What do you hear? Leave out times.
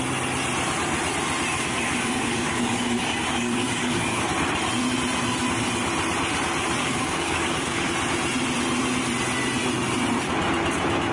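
Homemade band sawmill running steadily as its blade rips lengthwise through a teak log, with engine-driven pulleys and belts turning.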